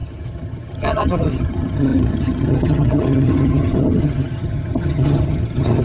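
Inside the cab of a Mahindra pickup driving on a rough dirt track: engine and road rumble, growing louder about two seconds in as the truck jolts along.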